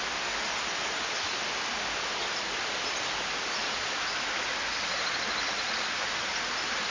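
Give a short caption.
Steady forest ambience.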